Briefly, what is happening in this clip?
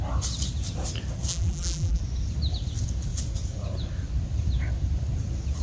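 A boxer puppy moving about on dry fallen leaves and twigs, making scattered faint crackling and rustling with its paws, plus a few short, faint dog noises.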